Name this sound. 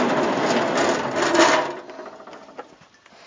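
sawmill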